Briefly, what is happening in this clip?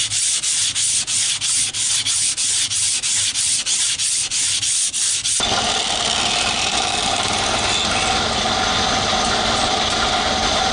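Belt grinder running with a steel blade held against the belt, a steady grinding hiss.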